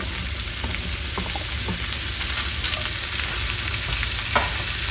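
Chopped turkey sizzling in hot olive oil in a cast-iron skillet, the sizzle growing a little louder as the meat goes in. A few light scrapes and taps of a wooden spatula push it off a plate and stir it around.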